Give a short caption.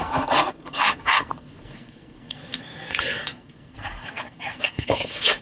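Plastic shrink wrap being torn and peeled off a sealed Topps Tier One baseball card box.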